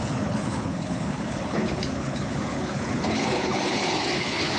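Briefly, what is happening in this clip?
SANY SY140C tracked excavator's diesel engine running under load, with a high hydraulic whine that swells in stretches as the boom and arm work.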